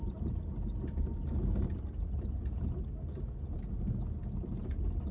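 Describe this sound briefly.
A car driving slowly over a rough, rocky dirt road, heard from inside the cabin: a steady low rumble of engine and tyres with frequent small knocks and rattles as it jolts over the stones.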